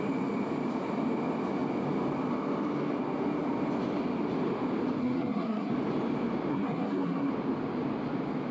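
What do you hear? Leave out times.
Moscow Metro train running between stations, heard from inside the carriage.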